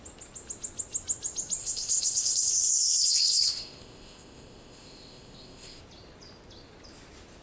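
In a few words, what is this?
songbird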